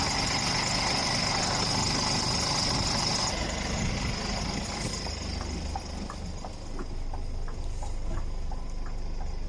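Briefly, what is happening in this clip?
Scania R410 truck's inline-six diesel engine idling steadily, with a steady high whine over the low running sound.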